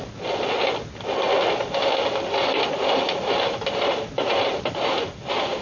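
A knife blade scraping around the inside of a metal cake ring to free the cake: a run of rubbing, scraping strokes with a few sharp clicks of metal on metal.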